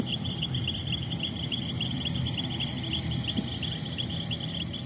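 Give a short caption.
Crickets chirping in a dense, rapid trill.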